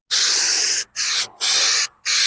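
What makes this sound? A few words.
spray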